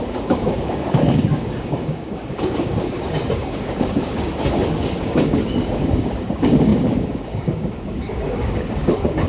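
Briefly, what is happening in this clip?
Mumbai suburban electric local train running at speed, heard from inside a coach: a steady loud rumble with the wheels clacking over the rails.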